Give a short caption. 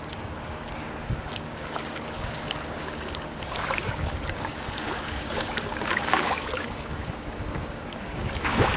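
Small waves lapping and washing up a sandy beach.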